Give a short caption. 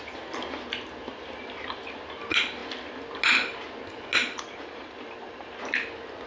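Metal fork and spoon clinking and scraping against a plate while eating: scattered sharp clinks.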